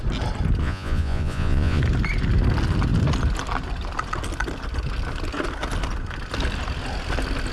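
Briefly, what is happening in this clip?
Mountain bike rolling down a rocky dirt trail: tyres running over stones and the bike rattling, with scattered clicks.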